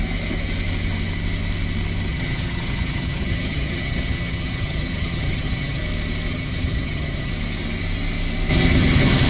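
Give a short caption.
Off-road 4x4's engine running steadily at low speed, heard from inside the cab.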